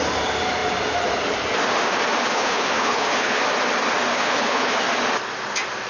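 Hot oil bubbling and sizzling in a commercial deep fryer as twisted dough sticks fry, a steady hiss. It drops in level about five seconds in, and a short click follows.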